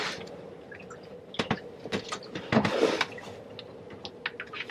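Diesel poured from a plastic no-spill jug into a new spin-on fuel filter, with irregular dripping and trickling and sharp clicks of the plastic jug and its valve.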